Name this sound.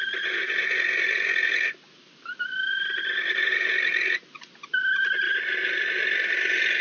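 barn owl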